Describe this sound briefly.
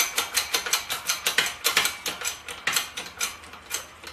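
Hydraulic floor press being pumped to push the camshaft out of an antique engine's cam gear.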